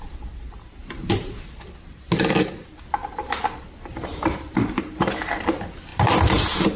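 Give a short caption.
Kitchen handling sounds: plastic food-storage boxes and lids knocking on a stone counter, and unshelled peanuts rattling as they are tipped from a plastic basket into a plastic box. They come as a string of short bursts of clatter with pauses between.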